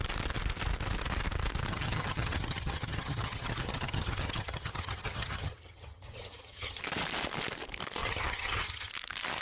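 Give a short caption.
Plastic packaging crinkled and crumpled fast and hard right at a microphone: a dense, loud crackle of sharp snaps.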